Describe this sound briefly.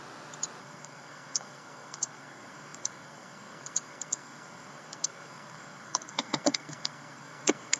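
Laptop keyboard keys being pressed.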